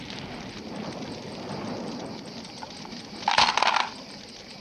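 A metal jerrycan clattering onto rock and road for about half a second, some three and a half seconds in, over a steady low crackle of burning brush.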